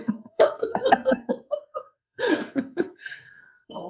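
Women laughing in short, repeated bursts.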